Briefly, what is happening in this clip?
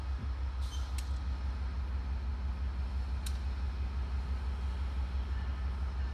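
GE P40DC diesel locomotive idling at a station, a steady low drone, with a few faint clicks.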